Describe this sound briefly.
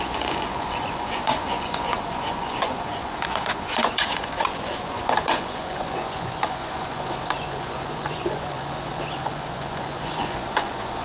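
Paws and claws of a cat and a St. Bernard puppy tapping and scuffling as they play.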